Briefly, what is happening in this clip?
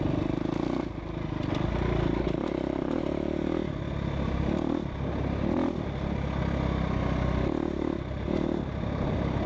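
2015 Husqvarna FE350's single-cylinder four-stroke engine running under load on a dirt trail, the revs rising and falling with the throttle.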